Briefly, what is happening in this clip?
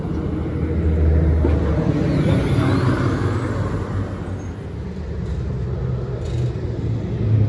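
Bee-Line transit bus engine running at a stop.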